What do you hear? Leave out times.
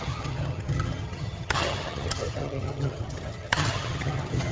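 Badminton rally in a large hall.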